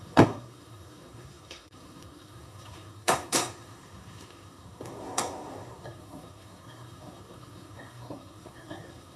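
A few sharp clanks of metal kitchen pots and pans: one about half a second in, two close together about three and a half seconds in, and one more about two seconds later that rings briefly, followed by small faint knocks.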